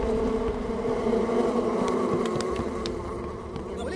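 A large swarm of bees buzzing in a steady drone, easing slightly near the end.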